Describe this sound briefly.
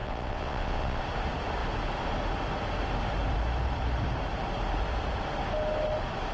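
Steady rumble and hiss of a vehicle driving through a rainstorm, with a heavy low rumble as the wind buffets the microphone.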